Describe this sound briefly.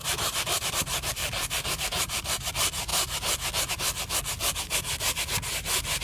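Stiff bristles of the brush cap on a Turtle Wax OXY Interior 1 foam-cleaner can scrubbing cloth car-seat upholstery, working the foam into a stain.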